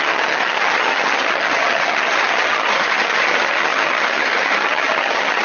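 A large audience applauding steadily, dense even clapping with no letup.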